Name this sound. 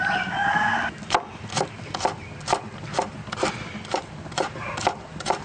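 cleaver chopping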